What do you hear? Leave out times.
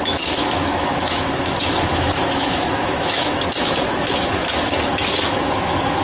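Clams boiling in a large wok of water, which bubbles steadily, while a slotted metal skimmer scoops them out; the shells clink against each other and against the metal in a dozen or so irregular clicks through the first two-thirds.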